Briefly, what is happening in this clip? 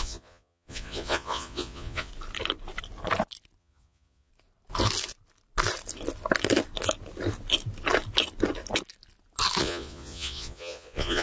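Close-miked crunching and chewing as crispy fried food is bitten into again and again, with sharp crackly bites in quick succession, broken by a few short silent gaps.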